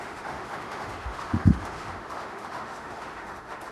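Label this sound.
applause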